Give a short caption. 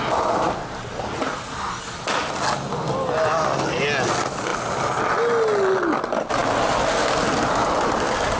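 Skateboard wheels rolling over a concrete sidewalk in a steady rough rumble, broken by sharp clacks of the board popping and landing.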